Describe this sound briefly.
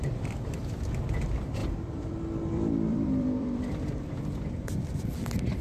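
Slow, congested road traffic heard from inside a car: a steady low rumble of engines and tyres.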